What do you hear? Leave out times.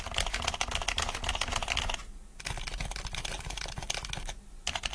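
Fast typing on HHKB Professional 2 Type-S keyboards with silenced Topre switches.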